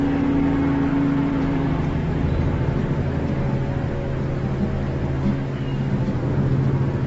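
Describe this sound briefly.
A helicopter passing outside.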